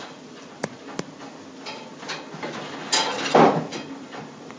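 Kittens moving about inside a wire pet cage: a few light metallic clicks and rattles from the wire bars, then a louder knock about three and a half seconds in, as of a kitten landing on a cage shelf.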